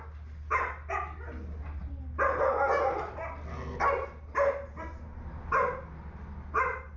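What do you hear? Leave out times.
Dog barking repeatedly, about a dozen short barks at uneven intervals.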